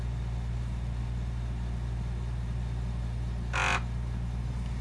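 Atari 810 floppy drive running with a steady low hum as it fails to boot a disc, with one short burst of noise about three-quarters of the way in. The owner takes this behaviour as the sign that something is wrong with the drive.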